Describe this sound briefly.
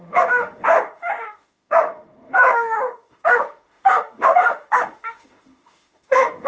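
Two young hog dogs barking at a hog in a pen, in quick runs of barks broken by short pauses: pups baying a penned hog in training.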